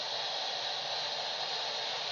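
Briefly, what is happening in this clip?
Steady static hiss from a Uniden handheld CB radio's speaker with the squelch open, as it steps through empty channels.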